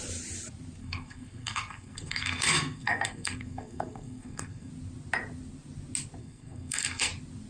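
A bath bomb fizzing with a steady hiss as it is rubbed in the bathwater, cutting off after about a second. Then a scatter of sharp clicks from a long-neck utility lighter being worked to light a jar candle, the loudest about two seconds in and a quick pair near the end.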